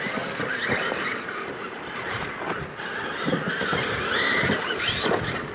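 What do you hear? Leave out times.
Losi LMT radio-controlled monster trucks racing on dirt: their electric motors whine, rising and falling in pitch with the throttle, over the scrabble of tyres on loose dirt. Sharp knocks from jumps and landings come a few times.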